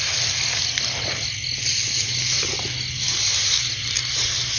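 Night-time insects, likely crickets, chirping in a steady high pulsing trill, over a low steady hum.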